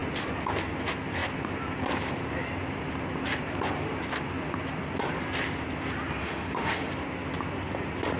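Tennis balls struck by racquets in a baseline rally: six sharp pocks about a second and a half apart, every other one, from the nearer player, louder. A faint steady hum runs underneath.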